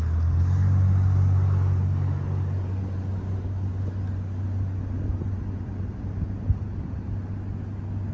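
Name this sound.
train horn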